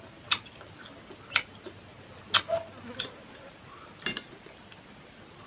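Metal spoon clicking against a glass bowl while eating: about six sharp, irregular clicks roughly a second apart over near silence.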